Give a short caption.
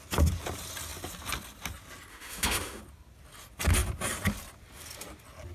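Crumpled packing paper rustling and crinkling as a cat burrows and shifts about inside a cardboard box.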